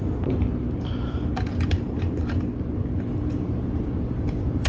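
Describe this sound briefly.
Hard plastic parts of a 3D-printed anemone guard and a gyre wavemaker clicking and knocking as they are handled and fitted together: a few separate sharp clicks.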